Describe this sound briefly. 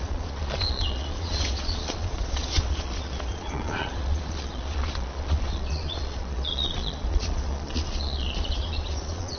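Small woodland birds chirping and calling, many short chirps and whistles, over a faint steady low rumble.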